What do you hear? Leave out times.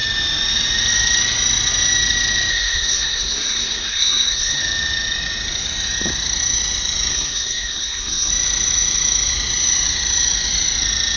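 Small electric radio-controlled helicopter's motor and rotors whining steadily at a high pitch, the pitch wavering slightly as it flies and hovers.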